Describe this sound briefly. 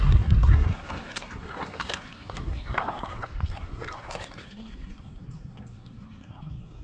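Kayak paddle strokes through calm water.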